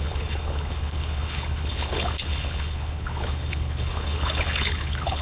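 Fabric carp-fishing gear rustling as it is handled on the ground, with scattered small clicks and one sharp click about two seconds in, over a steady low hum.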